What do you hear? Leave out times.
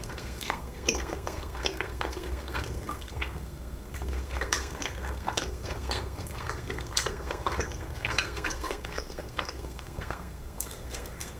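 Close-up eating sounds of spicy bibim noodles: slurping and chewing, with many small clicks of chopsticks and a spoon against a bowl. A steady low hum runs underneath.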